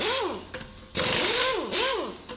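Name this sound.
machine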